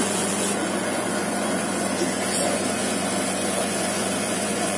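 A steady mechanical hum with a constant low tone, broken only by a few faint light clicks.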